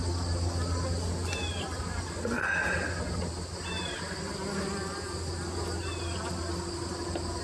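Honeybees buzzing around the opened top bar hive, a steady hum. A short high chirp recurs about every two seconds, and there is one brief knock about two seconds in.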